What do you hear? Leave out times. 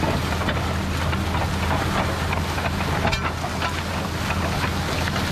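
Tractor engine running steadily under load while pulling a chisel plow, with the rushing, crumbling noise of soil and clods churned up by the plow's curved shanks.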